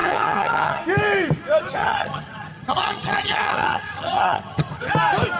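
Players on a football pitch shouting and calling to one another in short calls, with one sharp knock about four and a half seconds in.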